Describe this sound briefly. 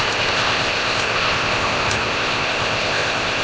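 Handheld heat gun blowing a steady hiss of hot air with a faint whine, softening the adhesive under a Nintendo Switch touch screen; a few light ticks come through it.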